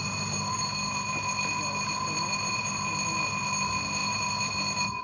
Couloir de la SEGPA, collège de Saint-Estève, Pyrénées-Orientales, France - Sonnerie de l'intercours
Preneuse de son : Aurélie
17 March